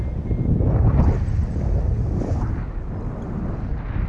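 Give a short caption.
Airflow buffeting the action camera's microphone during a tandem paraglider flight: a steady low rumble that swells and eases with the gusts.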